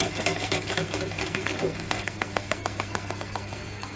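Wire whisk beating batter in a plastic mixing bowl: rapid, irregular clicking of the wires against the bowl, busiest in the first half and thinning out toward the end.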